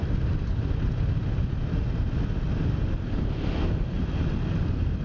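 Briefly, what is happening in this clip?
Harley-Davidson Sportster 883 Custom's air-cooled 883 cc V-twin running steadily as the motorcycle cruises at road speed, with a few brief louder moments along the way.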